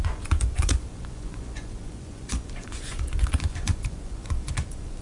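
Typing on a computer keyboard: scattered key clicks at an uneven pace, with soft low thumps of the keys bottoming out.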